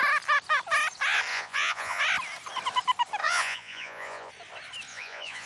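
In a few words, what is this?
animal calls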